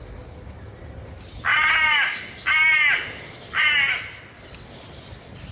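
A bird giving three loud, harsh calls, each about half a second long and about a second apart, starting near two seconds in.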